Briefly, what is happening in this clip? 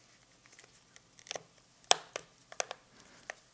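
Snap clips of a Garmin nüvi 3790 GPS's plastic back cover clicking into place as the cover is pressed closed around its edge: a few faint, scattered clicks.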